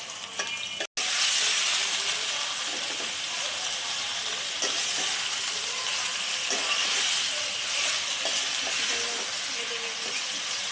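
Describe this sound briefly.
Food frying in hot oil in a metal pot while a metal spoon stirs and scrapes.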